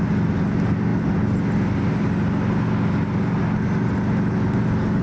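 Steady engine and road noise heard from inside a car's cabin while driving, a constant low drone with no change in pace.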